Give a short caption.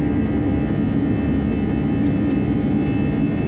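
Cabin noise of a twin-engine jet airliner climbing after takeoff: the jet engines run steadily at climb power, a constant drone with a strong low hum and steady tones above it.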